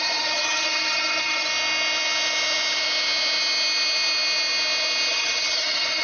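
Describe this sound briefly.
Handheld heat gun running with a steady fan-motor whine, drying a freshly poured layer of acrylic paint.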